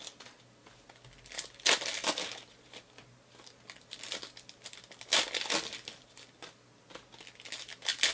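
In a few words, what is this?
card pack wrapper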